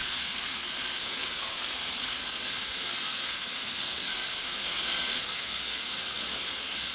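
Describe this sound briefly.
LNER A4 Pacific steam locomotive No. 4464 Bittern, standing with steam hissing steadily.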